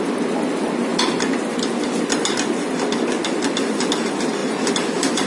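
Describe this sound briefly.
Bananas cooking in a butter and brown-sugar syrup in a frying pan, with a steady sizzle.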